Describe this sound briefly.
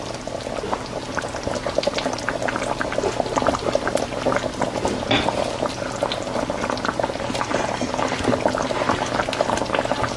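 Thick coconut-milk shrimp stew bubbling at a boil in a wok: a steady patter of small pops.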